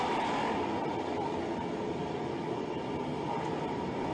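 Many motorcycle engines running together in a dense, continuous din, with revs rising and falling.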